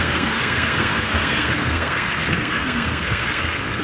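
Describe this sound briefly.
Steady rush of flowing creek water, an even hiss with a low rumble underneath.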